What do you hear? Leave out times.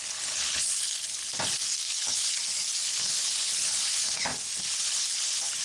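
Sliced vegetables sizzling in hot oil in a stainless steel wok.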